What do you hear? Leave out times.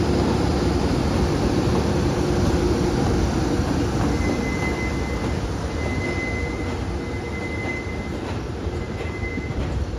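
A JR Freight EH200 twin-unit electric locomotive runs by slowly on its own while shunting.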